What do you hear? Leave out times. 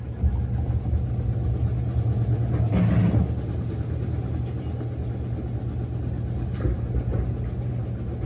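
Panasonic NA-F140B6 top-loading washing machine in its spin cycle: the motor drives the basket, freed by its ratchet clutch, with a steady low hum and a few brief knocks.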